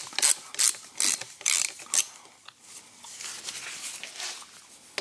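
3/8-inch ratchet with an Allen socket clicking in quick back-and-forth strokes, about two or three a second, as it turns out the drain plug on a ZF 6HP26 automatic transmission. The clicking stops about two seconds in, leaving faint rubbing and a single click near the end.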